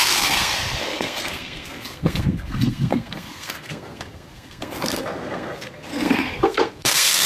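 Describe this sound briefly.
Angle grinder with a sanding pad running against pine pallet wood.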